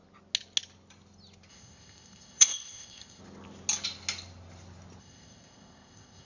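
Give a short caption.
Chain-link gate latch and frame clinking as the gate is worked: two light metallic clicks.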